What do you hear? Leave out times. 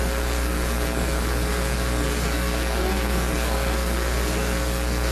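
Steady electrical mains hum from the microphone and sound system, a low buzz of many even tones with no other sound standing out.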